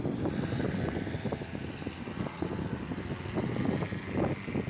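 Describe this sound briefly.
Cars passing on a highway, heard through gusty wind rumbling and buffeting on a phone microphone.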